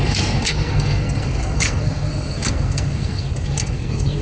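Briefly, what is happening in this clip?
A car's steady low engine and road rumble heard from inside the moving cabin, with a few scattered sharp clicks or rattles.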